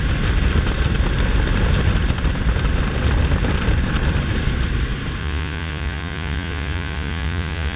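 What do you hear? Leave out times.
Small helicopter in flight, heard from inside the cabin.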